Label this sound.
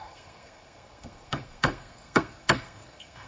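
hammer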